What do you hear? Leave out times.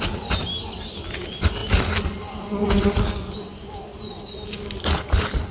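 A bee buzzing faintly inside a squash flower, a low steady hum.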